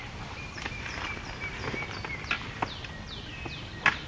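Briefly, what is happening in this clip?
Woodland birds singing a series of short down-slurred whistled notes, while a camouflage pop-up ground blind is lifted and spread open, its frame and fabric giving scattered rustles and sharp snaps.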